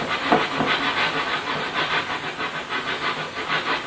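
Wire whisk beating thick pancake batter in a bowl: a soft, rhythmic swishing of quick, even strokes.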